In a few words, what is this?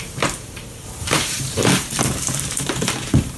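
cat toy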